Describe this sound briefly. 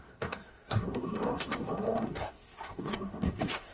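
Steel rectangular-tube railing rattling, clicking and scraping as it is pushed and settled through the slots of wooden posts.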